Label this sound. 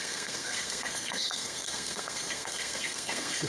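bird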